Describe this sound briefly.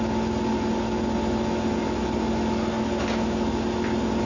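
Steady electrical mains hum, several pitches held level without change.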